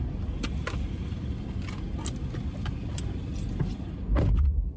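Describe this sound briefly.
A car's passenger door left open as someone climbs out, with small clicks and rustles over a steady low rumble.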